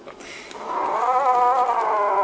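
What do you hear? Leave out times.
Kitten growling and yowling with its face in a food bowl while it eats: four drawn-out, wavering calls.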